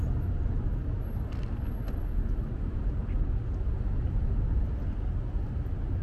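Steady city street traffic noise: a continuous low rumble of passing road vehicles.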